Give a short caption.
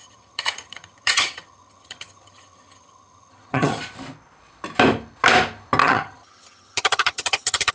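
Thin softwood slivers between closely spaced saw kerfs being snapped and knocked out to clear a half-lap joint.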